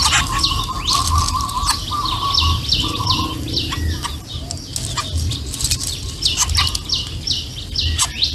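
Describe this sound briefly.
Birds chirping and calling in short, high notes.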